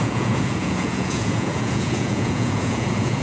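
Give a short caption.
Passenger trains running past on the rails with a steady rumble and wheel noise.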